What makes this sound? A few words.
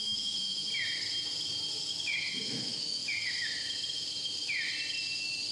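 sound sculpture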